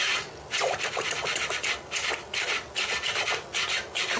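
Hex key turning the screws on a 3D printer's Y-axis bed plate while they are tightened, a quick run of short rasping scrapes, several a second.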